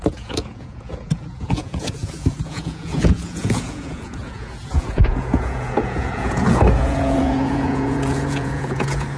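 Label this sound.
truck engine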